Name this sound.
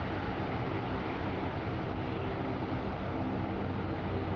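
turboprop airliner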